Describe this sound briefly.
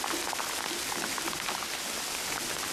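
Steady rain falling on leaves and grass.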